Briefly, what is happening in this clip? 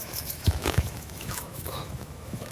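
Toothbrush scrubbing teeth: a run of quick, irregular scratchy strokes, with a few louder knocks in between.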